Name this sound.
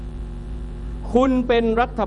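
mains hum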